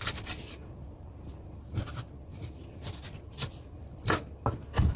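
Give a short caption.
Kitchen knife cutting green chili pepper on a wooden cutting board.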